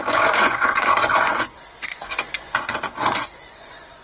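Hand tool rasping metal as it enlarges a hole in a sheet-steel enclosure cover: a dense run of quick scraping strokes for about two seconds, then a shorter, sparser run.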